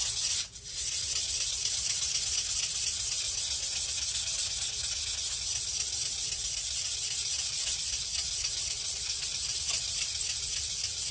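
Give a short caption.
Sandpaper rubbed by hand over the bevel of a deba knife blade to polish it.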